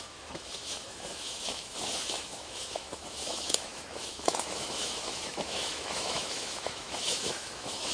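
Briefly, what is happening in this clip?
Footsteps pushing through tall grass and brush, with leaves and stems brushing and crackling against the walker.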